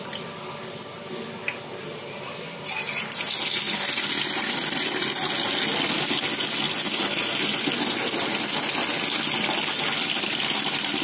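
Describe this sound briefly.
Kitchen tap water running hard onto vegetables soaking in a stainless steel basin, splashing into the water.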